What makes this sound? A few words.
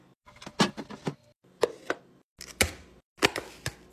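plastic containers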